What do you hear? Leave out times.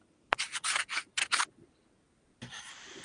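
Scratchy rustling noise heard over a video-call microphone.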